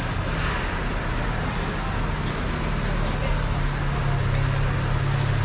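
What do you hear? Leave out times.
Street ambience with a motor vehicle engine running nearby.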